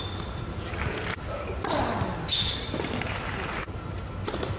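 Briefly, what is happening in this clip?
Tennis balls struck by rackets in a baseline rally on an indoor hard court.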